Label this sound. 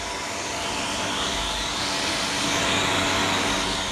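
laptop fan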